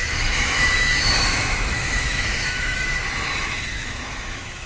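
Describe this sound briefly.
Micro electric RC airplane's brushless motor and propeller whining in flight, the pitch wavering and bending as it flies around and past. Low wind rumble on the microphone underneath, and one sharp click late on.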